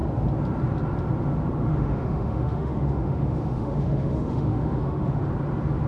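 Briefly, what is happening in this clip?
Steady road and engine noise of a car driving along a motorway, heard from inside the cabin.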